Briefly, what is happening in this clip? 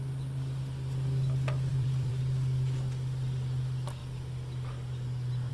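Steady low buzzing drone, swelling and easing slightly in loudness, with a few light clicks of a utensil against a frying pan.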